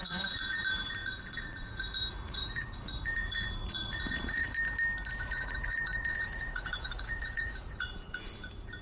Mendele, Beselich Niedertiefenbach - herd of goats, bells
a herd of curious goats is approaching the recordist, who himself became curious about ringing bells from afar
(Sony PCM D50, Primo EM172)
Regierungsbezirk Gießen, Hessen, Deutschland